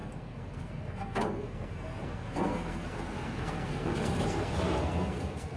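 Scraping and scuffing of plastering tools: a hand trowel working mortar and a brush against the wall. There are a few sharper scrapes, about a second and a half, two and a half and five seconds in, over a steady low rumble.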